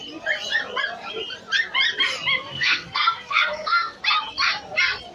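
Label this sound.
puppy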